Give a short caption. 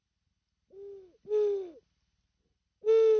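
A small painted owl whistle blown in imitation of an owl's hoot.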